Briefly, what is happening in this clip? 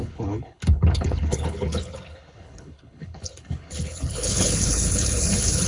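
Camper bathroom sink faucet running in three spells, with the RV water pump humming underneath as it pushes RV antifreeze through the water lines to winterize them.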